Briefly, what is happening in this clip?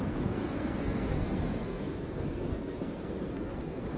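Steady wind buffeting the microphone over the wash of surf breaking below the pier.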